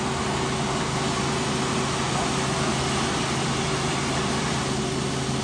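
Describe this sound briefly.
Light helicopter in cruise heard from inside the cabin: a steady engine and rotor drone with a constant low hum and a higher constant tone over an even rushing noise.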